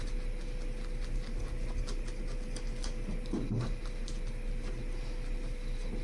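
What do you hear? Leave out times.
Kitchen knife scraping the scales off a small bluegill on a wooden cutting board: a continuous run of faint, quick scratches and ticks.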